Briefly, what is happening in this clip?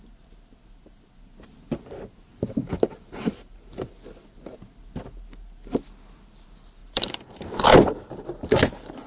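Cardboard doors of an advent-calendar box being torn open, with scattered light scrapes, crinkles and taps as small toys are handled.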